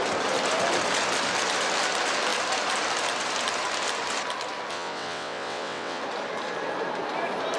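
Crowd noise in an ice arena: a steady, echoing wash of many voices talking at once, with no single voice standing out.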